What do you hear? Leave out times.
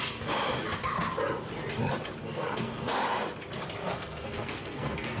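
A group of young piglets grunting and squealing in irregular short calls as they crowd and push around a feed bowl.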